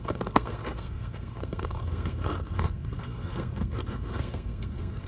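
Handling noise as a Gerber CrossRiver knife's hard plastic sheath is worked onto a life jacket's nylon fabric and webbing: scattered light clicks and scrapes of plastic against fabric, with rustling.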